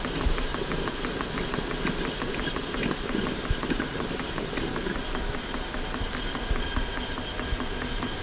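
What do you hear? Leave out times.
Stuart model steam engines running on live steam: a steady hiss of steam with rapid, even exhaust beats.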